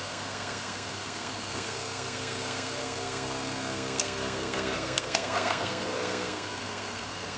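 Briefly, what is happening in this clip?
Hot oil sizzling steadily as french fries deep-fry in a pot, with a few light metallic clicks from a wire mesh strainer knocking against the plate as fried fries are tipped out.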